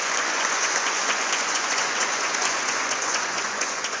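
Audience applauding, a dense steady clapping that begins to die away near the end.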